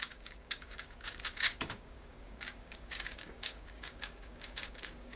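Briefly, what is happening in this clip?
A 3x3 speed cube being turned fast by hand: its plastic layers click in quick, dense flurries.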